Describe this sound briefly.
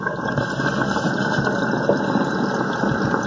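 Water bubbling and gurgling in a small glass dab rig.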